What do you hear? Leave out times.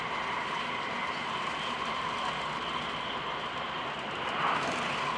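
Electric train running along the track, heard from inside the carriage.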